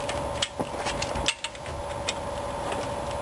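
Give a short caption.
Socket ratchet and wrench clicking and clinking as bell housing bolts are run up on a Chevy 350 small-block, over a steady background hum.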